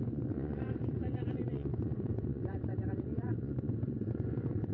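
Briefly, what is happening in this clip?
Several off-road trail motorcycles running with their engines idling, a steady low drone, while riders call out indistinctly over them.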